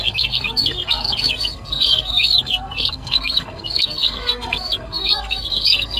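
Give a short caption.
A flock of young domestic chicken chicks peeping nonstop.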